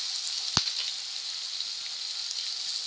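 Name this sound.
frying onions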